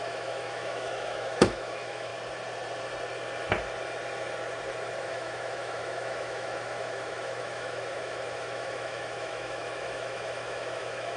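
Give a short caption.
A small motor whirring steadily.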